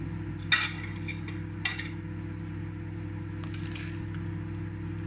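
A couple of sharp clinks of dishes being handled, about a half and one and a half seconds in, with fainter clinks later, over a steady low hum.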